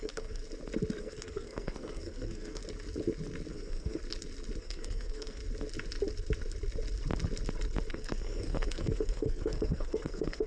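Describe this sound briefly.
Underwater sound picked up by a submerged camera.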